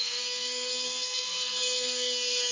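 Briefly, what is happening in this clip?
A Black+Decker rotary tool with a small cutoff disc is cutting into the thin steel wall of a tin can: a harsh, high grinding hiss over the steady whine of the tool's motor.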